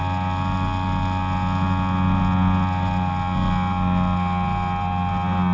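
HobbyZone Super Cub RC plane's electric motor and propeller running steadily, heard from a camera on the plane: a whine of many steady tones, with wind hiss on the microphone.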